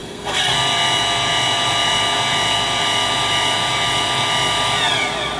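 Celestron CGX equatorial mount's drive motors slewing. After a pause, a steady whine starts about half a second in, then falls in pitch as the mount slows and stops near the end. The pause and restart are part of the stop-start slewing the owner counts as the mount's fault.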